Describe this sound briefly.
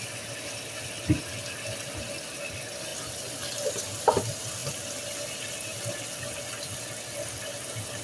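Diced chicken breast sizzling steadily in oil and its own juices in an electric skillet, with a few short knocks now and then.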